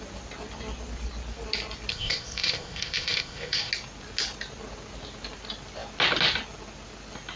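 A quick run of light clicks and taps, a dozen or so over about three seconds, then two louder clicks close together later on: a small screwdriver and the plastic-and-metal housing of a laptop cooling fan being handled as the fan is fitted back in place.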